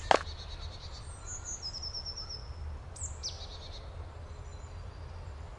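Small woodland songbirds singing: scattered high chirps and a short descending trill, over a faint steady low rumble. A single step or knock sounds just after the start.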